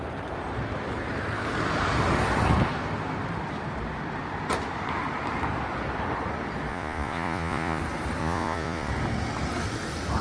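City road traffic: cars passing close by on the street, one swelling past about two and a half seconds in and another near the end, over a steady traffic hum.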